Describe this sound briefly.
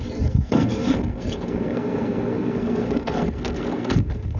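Metal clunks and knocks from the back of a Ford Bronco as the swing-away spare-tire carrier and tailgate are unlatched and opened.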